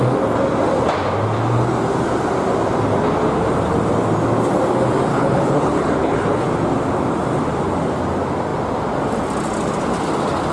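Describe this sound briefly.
Steady road traffic noise: a continuous hum of vehicle engines and tyres on a city street, swelling and easing slowly.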